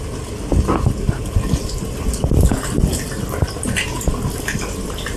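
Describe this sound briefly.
Silicone spatula stirring thick cream into pasta in a stainless steel pot: faint wet squelching.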